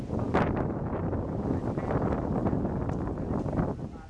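Wind buffeting the camera microphone: a loud, low rumbling noise that surges in gusts, with a sharp gust about half a second in.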